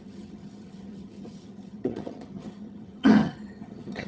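A person coughs once, briefly, a little past three seconds in, over low room tone.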